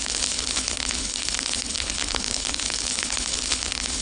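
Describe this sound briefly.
Steady hiss of static, dense with irregular crackles and clicks, over a low steady hum.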